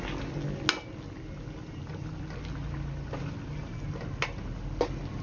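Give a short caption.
Metal spoon stirring chicken livers and gizzards in an aluminium wok, scraping and clinking against the pan, over the faint sizzle of the reducing adobo sauce.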